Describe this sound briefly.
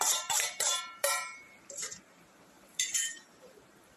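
Steel spoon clinking against steel bowls as roasted gram flour is tapped off it into the mince.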